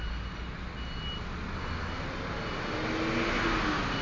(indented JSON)
{
  "title": "Changlin Rd., Douliu City - near the railway crossing",
  "date": "2017-03-03 17:52:00",
  "description": "In the vicinity of the railway crossing, The train passes by, Traffic sound",
  "latitude": "23.69",
  "longitude": "120.51",
  "altitude": "38",
  "timezone": "Asia/Taipei"
}